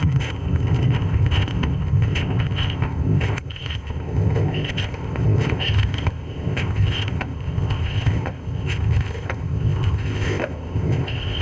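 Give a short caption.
Bicycle riding on asphalt: a steady rush of wind and tyre noise, dotted with frequent small clicks and rattles.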